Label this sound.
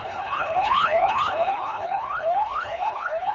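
siren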